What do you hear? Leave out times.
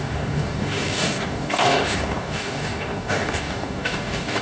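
Telescopic extension pole being slid out toward the ceiling.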